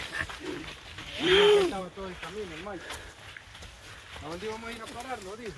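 Men's voices on the move, mostly unclear talk with one loud drawn-out call about a second in, over faint footsteps on a dirt path.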